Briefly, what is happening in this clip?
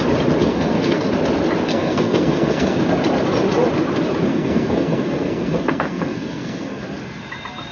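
Wheels of a ride-on scale railway train rumbling and clacking over the track, heard from aboard a riding car.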